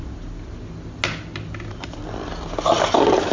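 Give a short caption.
White cardboard packaging of a Samsung Galaxy Tab S6 Lite being handled: the paperboard insert and box parts slide and scrape against each other in runs of rustling and clicking.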